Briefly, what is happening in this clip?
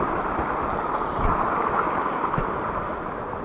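A steady rushing noise, such as running water or wind.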